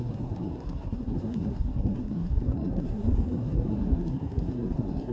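Wind buffeting the microphone, a steady low rumble, over the noise of a boat on open water.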